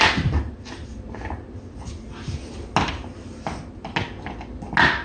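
Golden retriever puppy gnawing on a Whimzees alligator dental chew: irregular clicks, crunches and knocks, the loudest just after the start and about four and a half seconds in.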